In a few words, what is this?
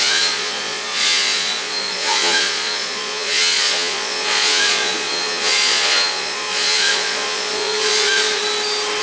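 robot motor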